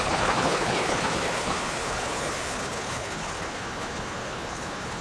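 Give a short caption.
Rushing river water.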